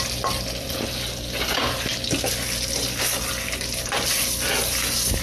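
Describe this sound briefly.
Chicken and spices frying with a steady sizzle in a stainless-steel pan while a wooden spoon stirs them, with scattered taps and knocks against the pan.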